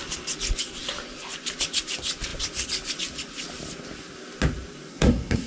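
Hands rolling and twisting chapati dough on a floured counter: soft rubbing with many quick small clicks, then two thumps near the end, the second the louder, as the dough is coiled and set down.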